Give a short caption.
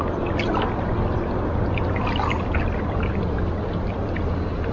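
Double-bladed paddle dipping into calm river water in steady strokes, water splashing and dribbling off the blades.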